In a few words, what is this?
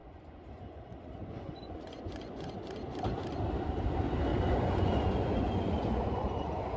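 passenger train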